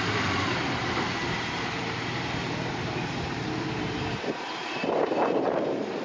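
A large engine running steadily with a low hum, which cuts off suddenly about four seconds in; gusty rushing noise follows.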